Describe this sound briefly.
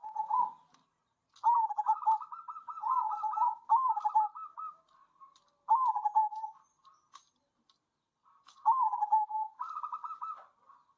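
Several zebra doves (perkutut) cooing in turn.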